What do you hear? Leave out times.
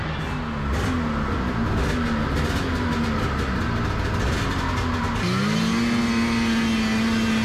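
Snowmobile engine running under way, heard from the rider's seat.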